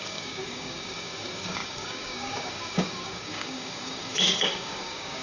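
A new brake caliper with its pads being handled and wiped on a workbench: a soft knock a little over two and a half seconds in, then two sharp clicks in quick succession about four and a half seconds in, over a faint steady tone.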